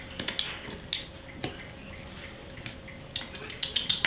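Rhodesian ridgeback gnawing a rawhide bone: irregular wet clicks and smacks of teeth on rawhide, with a quick run of sharper clicks near the end.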